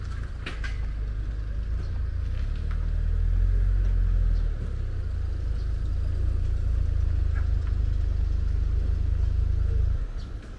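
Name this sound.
rumble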